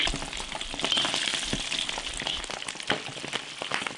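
Braised beef rib pieces dropped into hot oil in a large iron wok, the oil sizzling hard with sharp crackling pops throughout as more pieces go in.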